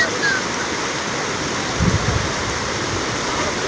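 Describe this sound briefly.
Steady rush of a muddy river in flood, its water flowing fast past the bank.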